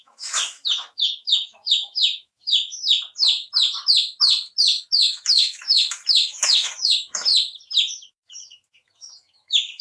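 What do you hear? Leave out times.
Young chicks peeping.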